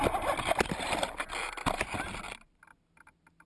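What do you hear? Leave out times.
Axial SCX-10 RC rock crawler's electric motor and gear drive on a 3S LiPo, whining loudly, its pitch rising and falling with the throttle, picked up by a camera mounted on the truck.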